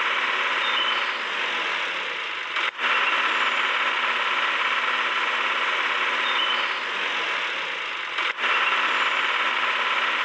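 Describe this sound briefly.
Small electric motor of a miniature homemade juice machine running steadily with a high whine while it pumps juice out of its spout. The sound breaks off for an instant a few times.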